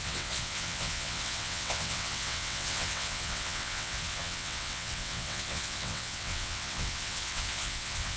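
Spicy marinated webfoot octopus in thick red chili sauce sizzling steadily in a nonstick pan over a gas burner, with a few faint ticks as a wooden spatula stirs it. This is early in the cooking, while the sauce is still thick and before the octopus gives off its liquid.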